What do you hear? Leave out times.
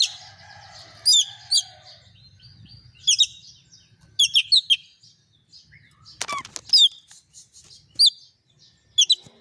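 Oriental magpie-robin (kacer) singing in full voice: phrases of loud, sharp whistles and rapid chirping notes that swoop up and down, with short pauses between phrases.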